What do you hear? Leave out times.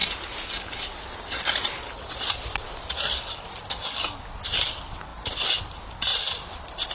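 Small metal spade digging into dump soil.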